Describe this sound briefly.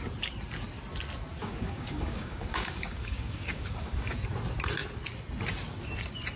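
Metal spoons clinking and scraping on ceramic plates and bowls, with chewing.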